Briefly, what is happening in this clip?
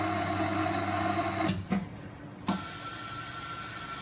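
Techniks induction shrink-fit machine running a cycle: a loud, steady hiss with a low hum and several high whining tones.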